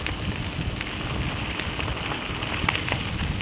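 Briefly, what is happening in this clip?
Tyres rolling over a gravel road: a steady rumble and crunch with small stones crackling and pinging, mixed with wind on the microphone.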